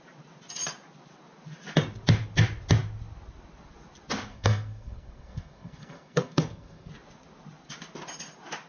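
Rubber shot-filled dead-blow hammer striking a lower control arm to seat it into place: dull thuds, a quick run of four, then two more, then a couple of lighter knocks.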